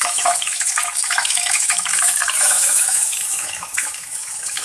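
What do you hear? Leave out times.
Whole scored bighead carp frying in hot oil in a wok: a steady sizzle thick with fine crackles.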